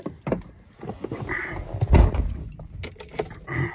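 Keys jangling and rustling handling noise from a phone held in the hand, with scattered clicks and a dull thump about two seconds in.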